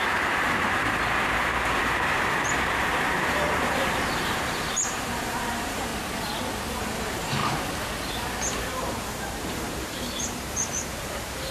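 Rushing noise of a passing regional train that fades away over the first few seconds, leaving quiet outdoor ambience with a few short bird chirps.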